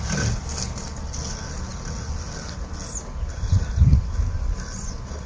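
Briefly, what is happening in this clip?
Husqvarna Automower 430XH robotic lawn mower running across grass, a faint steady hum under a low rumble.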